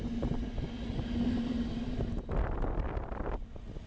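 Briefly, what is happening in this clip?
NS ICMm 'Koploper' electric multiple unit pulling away and accelerating past.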